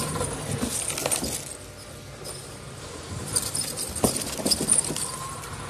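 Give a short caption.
Plastic water bottles and their shrink-wrap film being handled and moved on a wooden board.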